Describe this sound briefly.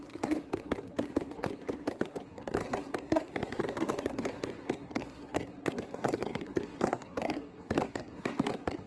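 Fireworks and firecrackers going off in a dense, unbroken barrage.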